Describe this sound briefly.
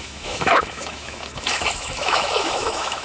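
Water splashing at the side of a boat as a hooked longnose gar is fought close in and brought to hand.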